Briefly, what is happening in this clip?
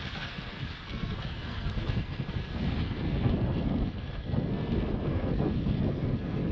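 Wind buffeting the microphone, a steady low rumbling that masks most other sound, with the sea washing against the rocks beneath it.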